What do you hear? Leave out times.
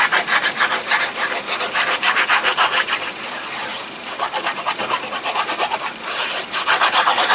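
Fine-tip nozzle of a liquid glue bottle scratching across cardstock as glue is drawn on in quick zigzag lines.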